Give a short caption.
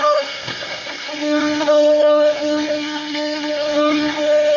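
CNC router spindle carving wood.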